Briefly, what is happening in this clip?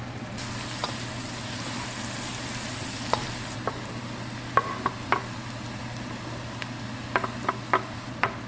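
Sliced onions sizzling as they fry in a hot wok, a steady hiss.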